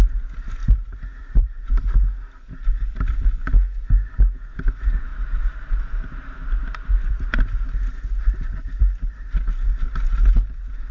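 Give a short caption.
Giant Glory downhill mountain bike running fast down a dirt trail: tyres rolling and skidding over dirt, with frequent sharp knocks and clatter from the bike over bumps. Heavy wind rumble on the helmet camera's microphone.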